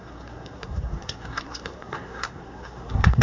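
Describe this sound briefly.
Scattered light clicks and a few soft low thumps from moving and handling things while the camera is carried about; no grinder or machine is running.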